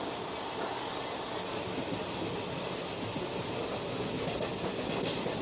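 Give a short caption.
Express passenger train running at speed, heard from an open coach door: a steady rumble of the coaches.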